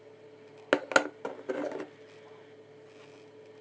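Acrylic layers of a Pibow Raspberry Pi case being handled and fitted together: two sharp plastic clicks about a second in, then a short scraping rattle, over a faint steady hum.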